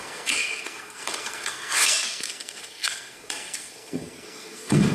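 A deck of playing cards is slid into its paper tuck box and the flap tucked shut: a few light clicks and a brief brushing sound. Near the end comes a dull thump as the boxed deck is set down on a cloth close-up mat.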